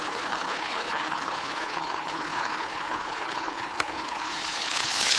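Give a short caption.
Heavy monsoon rain pouring steadily onto a flooded street, with water splashing.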